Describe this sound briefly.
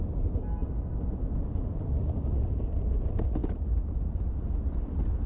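Cat stroller being pushed along a city sidewalk, heard from inside the stroller: a continuous low rumble from the wheels rolling over pavement, with street traffic around and a few sharp knocks.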